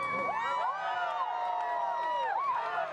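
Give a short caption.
A large crowd of spectators, many of them children, cheering and shouting, with many high voices overlapping.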